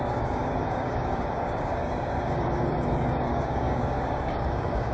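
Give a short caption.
Steady outdoor background noise with no distinct event.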